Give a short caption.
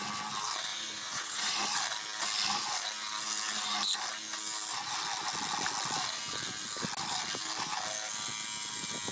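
Benchtop hollow-chisel mortiser running, its square chisel and auger bit plunged again and again into a wooden block to cut a mortise, with an uneven grinding as the chips are bored out.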